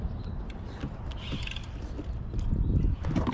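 Fishing reel cranking with irregular mechanical clicks as a hooked bass is reeled in to the kayak, over a low rumble; the clicks grow busier and louder near the end.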